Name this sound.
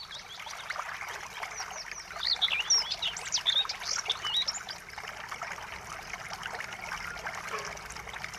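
river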